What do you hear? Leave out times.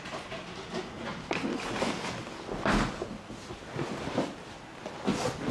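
A Newfoundland puppy chewing and squeaking a squeaky hippo toy, with irregular squeaks and knocks.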